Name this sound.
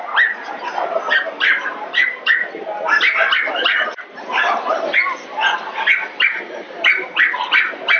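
dog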